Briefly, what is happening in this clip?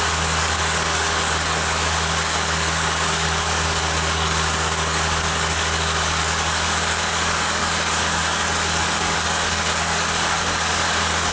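A narrow-gauge railway locomotive standing with a steady low engine drone under a constant hiss.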